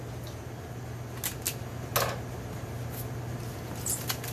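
Hands handling a cardboard box and smoothing packing tape onto it: a few short taps and rubs, the clearest about two seconds in, over a steady low hum of room equipment.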